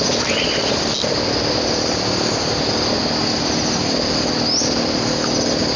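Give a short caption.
Pond-side chorus of insects and frogs.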